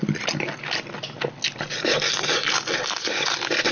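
Person chewing a bite of crispy pan-fried dumpling close to the microphone: irregular crunches and mouth clicks.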